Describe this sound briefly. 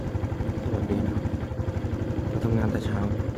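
An engine idling steadily, a fast even low pulsing that runs under a few spoken words.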